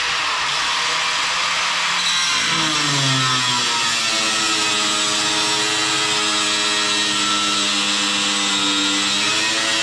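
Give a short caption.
Angle grinder with a thin cut-off disc cutting steel plate.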